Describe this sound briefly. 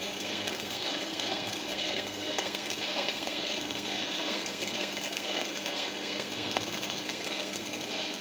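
Stick arc welding: the electrode's arc crackling and sizzling steadily as a straight-line bead is laid on a metal plate, the portable arc welding machine set to 90 amps.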